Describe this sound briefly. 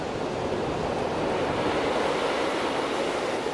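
Electric-hauled freight train passing close by: the steady rolling noise of steel wagon wheels on the rails, tank wagons among them, swelling and easing slowly, with a few sharp clicks.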